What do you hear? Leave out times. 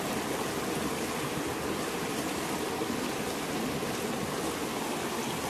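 Shallow creek rushing steadily over rocks.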